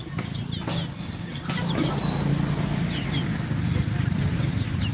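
Free-ranging chickens and chicks foraging, with scattered short high peeps from the chicks and soft calls from the hens, over a steady low hum that gets louder about two seconds in.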